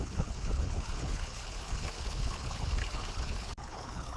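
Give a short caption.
Splashing fountain water in a steady noisy wash.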